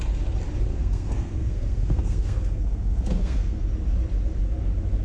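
Steady low rumble of a car ferry's engines, heard through the hull from inside the ship. About three seconds in comes a click as a cabin door's knob is turned and the door is pushed open.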